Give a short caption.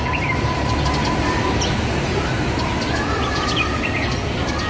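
Small birds chirping and calling, short high chirps mixed with longer whistled notes, over a steady low rumble.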